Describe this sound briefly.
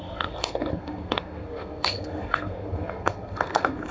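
Biting and chewing of a dry, crunchy, chalk-like bar, miked close to the mouth.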